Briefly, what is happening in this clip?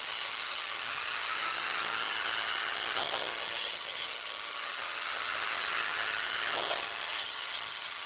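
Two K'Nex orange speed booster motors whirring steadily as the toy coaster car laps the track.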